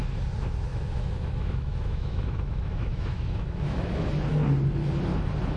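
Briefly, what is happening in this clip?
Wind buffeting the microphone of a camera riding along on a road bicycle: a steady low rumble.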